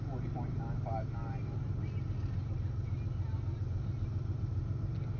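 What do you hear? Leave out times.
1988 Porsche Carrera 3.2's air-cooled flat-six idling steadily, heard from inside the cabin. A public-address announcer's voice is faint in the background.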